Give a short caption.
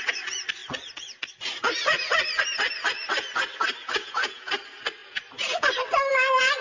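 Domestic goose calling in a long, rapid run of short, laugh-like honks.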